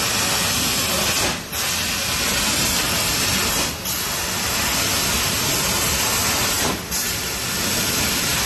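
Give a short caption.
Trumpf laser cutting machine cutting 2 mm aluminium sheet: a loud, steady hiss of assist gas jetting from the cutting head.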